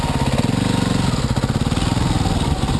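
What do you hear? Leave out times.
Dirt bike engine running as it is ridden along a trail, its pitch rising and falling with the throttle, heard from a helmet-mounted camera.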